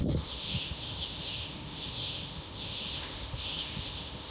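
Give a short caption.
Birds chirping steadily.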